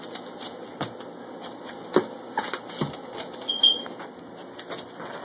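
A few soft thumps and taps spread over about two seconds, the loudest about one and a half seconds in, from a miniature dachshund puppy jumping on couch cushions after a balloon. A brief high squeak follows about three and a half seconds in.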